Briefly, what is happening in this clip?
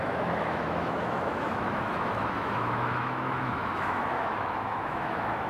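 Jet airliner engines running loud and steady, a dense roar throughout, with a low hum underneath that shifts pitch in steps.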